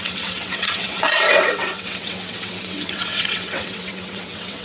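Stuffed capsicums sizzling steadily in hot oil in a kadhai, with a metal spatula clicking and scraping against the pan about a second in.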